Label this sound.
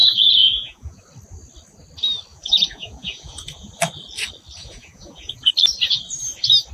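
songbird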